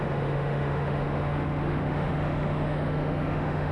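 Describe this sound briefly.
Kitfox STi light aircraft's engine and propeller droning steadily in cruise, heard with wind noise from on board.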